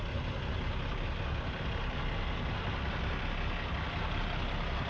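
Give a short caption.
Large diesel truck engine idling steadily, a low even hum with no revving.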